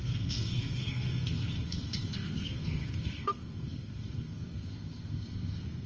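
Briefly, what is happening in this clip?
Pet budgerigars chirping in short, scattered calls.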